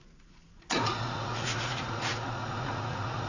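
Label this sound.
milling machine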